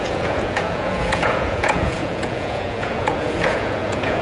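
Long knife cutting a raw tuna steak into cubes on a wooden chopping block: the blade knocks sharply on the wood about seven times, at uneven intervals, over steady background noise.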